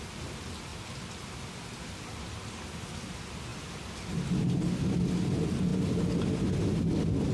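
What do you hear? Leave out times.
Steady rain falling.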